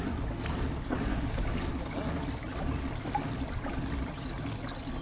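Water trickling and lapping along a moving kayak's hull, over a steady low rumble.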